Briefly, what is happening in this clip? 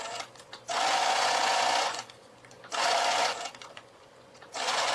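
Electric sewing machine stitching.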